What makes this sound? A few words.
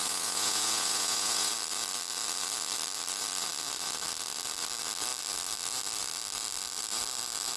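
welding arc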